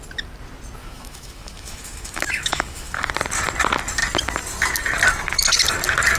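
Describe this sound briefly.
Budgerigars pecking and crunching at seed and fresh greens in a cage.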